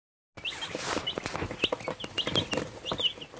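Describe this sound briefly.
Newly hatched chicks peeping.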